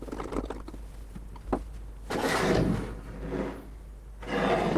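Hand-plane parts being handled and fitted, the wooden front knob with its threaded rod and brass cap going onto the plane's base: light clicks, one sharp tick about one and a half seconds in, then two short scraping sounds.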